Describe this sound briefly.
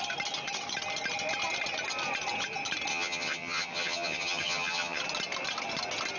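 A protest crowd banging pots and pans: a dense, continuous clatter of metal strikes, with whistling and crowd voices over it.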